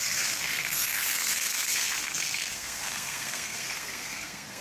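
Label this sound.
hail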